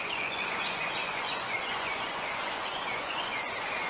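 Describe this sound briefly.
Birds calling outdoors in quick chattering trills, one after another, over a steady outdoor hiss.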